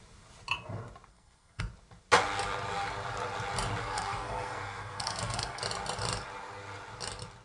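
Electric hand mixer beating butter and condensed milk into cream in a stainless steel pot: it starts suddenly about two seconds in, runs steadily for about five seconds and stops near the end. A few short knocks come before it starts.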